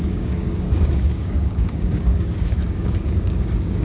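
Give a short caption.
Airbus A320 cabin noise over the wing during landing.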